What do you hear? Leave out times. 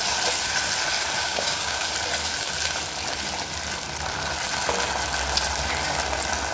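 Garlic, tomato paste and ketchup sizzling steadily in hot oil in a frying pan while being stirred with a wooden spoon.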